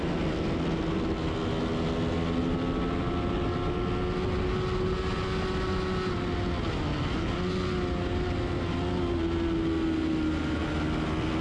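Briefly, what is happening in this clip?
Onboard sound of a Kawasaki Ninja 250 race bike's parallel-twin engine held at high revs at racing speed, its pitch dipping and climbing again briefly a few times, with wind rushing over the microphone.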